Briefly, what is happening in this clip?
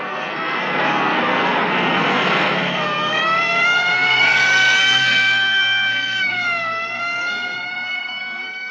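A police car siren wailing, its pitch rising and falling slowly over the noise of speeding cars.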